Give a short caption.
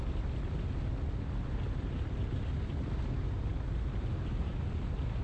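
Bass boat running at speed across open water: a steady loud rush of wind buffeting the microphone mixed with the outboard motor and the hull over the water.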